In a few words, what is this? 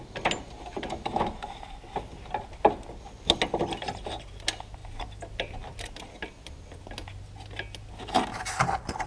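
hand tools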